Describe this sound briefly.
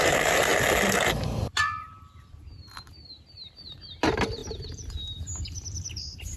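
Hand-made coffee gear being handled.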